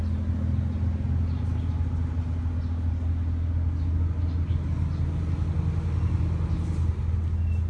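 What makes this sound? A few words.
engine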